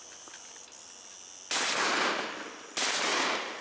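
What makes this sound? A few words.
shotgun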